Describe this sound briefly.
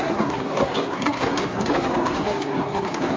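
Mechanical punch presses running on a tinplate can line, with a dense, continuous metal clatter and many sharp knocks throughout.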